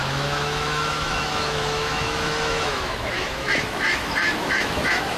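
Waterfowl calling in a rapid honking series, about four to five calls a second, starting a little after halfway. Before that a steady low hum runs for the first half.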